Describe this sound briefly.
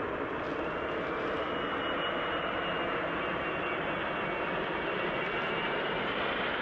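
Four-engined Airbus A380 airliner's jet engines on landing approach.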